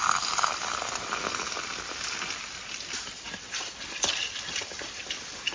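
Hot water poured from a small cooking pot into a freeze-dried meal pouch, a hissing pour that starts suddenly and tails off within a couple of seconds. After it, the foil pouch crinkles and rustles as it is handled and pressed closed.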